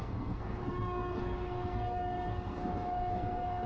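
Passenger train running with a steady rumble of wheels on track. Under a second in, the train's horn starts one long steady note that holds past the end.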